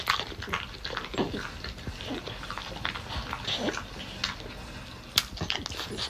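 French bulldog chewing a piece of raw napa cabbage, with irregular wet crunches and mouth smacks.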